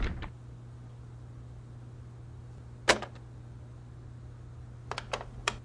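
Knocking on a door: a heavy thud at the start and a single sharp rap about three seconds in. Near the end come four quick metallic clicks from a door's deadbolt lock being worked.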